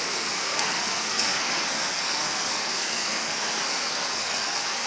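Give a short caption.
Heavy spring rain falling steadily, a dense even hiss of downpour on the deck, foliage and yard.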